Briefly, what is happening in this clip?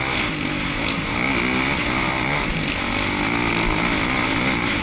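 An off-road vehicle engine running and revving, its pitch rising and falling again and again as it works over the course.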